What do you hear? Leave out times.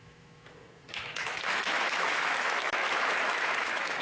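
Audience applauding.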